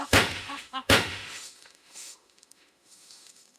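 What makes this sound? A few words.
gunshot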